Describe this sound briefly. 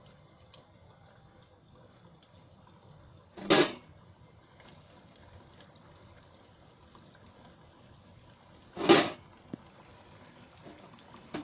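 Pea-and-paneer kabab patties deep-frying in hot oil in a kadhai.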